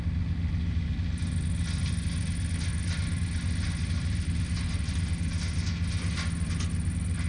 Utena, tractor and grasshopper
tractor chopping fallen brushes and grasshopper singing in the grass